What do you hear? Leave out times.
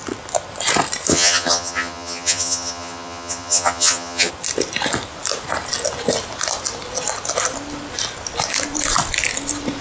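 Sulphur-crested cockatoos cracking and crunching seed in their beaks: a dense, irregular run of sharp cracks and clicks from several birds feeding at once.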